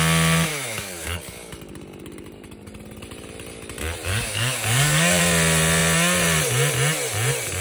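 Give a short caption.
Gas chainsaw cutting wood, revving to full throttle in short bursts and dropping back to idle between them, many times over.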